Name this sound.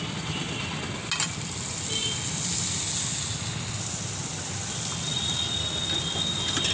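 frying oil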